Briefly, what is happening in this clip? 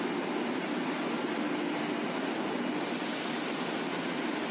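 Hot rolling mill running: roll stands and their drives turning as a red-hot steel bar passes through, a steady loud industrial din with water spray hissing.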